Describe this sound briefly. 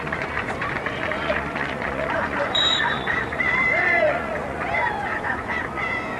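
Voices calling and shouting across an open field during a soccer game, over a steady bed of crowd and outdoor noise.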